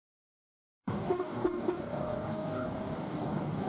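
Road traffic with vehicle horns, starting abruptly about a second in: three quick short toots, then a longer steady honk lasting about a second.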